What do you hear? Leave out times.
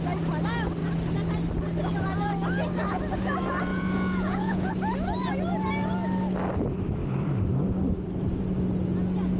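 The towing motorboat's engine drones steadily, its pitch shifting slightly up and down a few times, over the rush of water and wind on the microphone.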